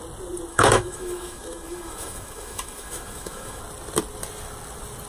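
Hands working a plastic bottle of Aleene's tacky glue and its stuck lid: one sharp click about half a second in, then two fainter clicks later.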